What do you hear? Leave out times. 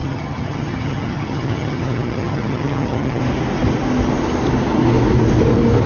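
Trains running through a station.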